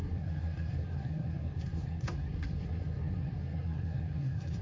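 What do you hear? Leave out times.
A steady low hum with scattered light clicks of a kitchen knife against a plastic cutting board as pineapple is sliced.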